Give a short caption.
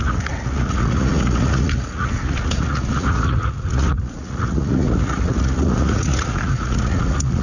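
Yeti SB150 mountain bike descending a dirt trail at speed: wind rushing over the camera microphone and the tyres rolling on dirt, with sharp clicks and rattles from the bike over bumps.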